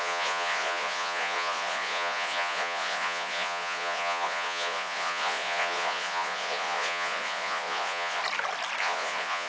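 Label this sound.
stream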